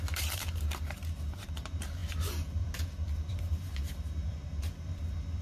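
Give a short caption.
A baseball-card pack's wrapper being torn open and crinkled by hand, giving scattered crackles and clicks.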